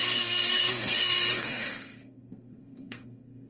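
A small USB electric pencil sharpener's motor whirring as it grinds a pencil, in two stretches with a short dip about a second in. The motor then winds down, its pitch falling, and stops about two seconds in.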